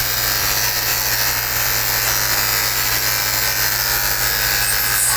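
Corded electric pet clippers running with a steady, continuous buzz while shaving a dog's matted coat.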